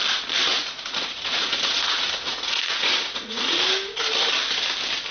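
Glossy silver gift-wrapping paper being torn and crumpled by hand, an irregular run of crinkles and rips throughout.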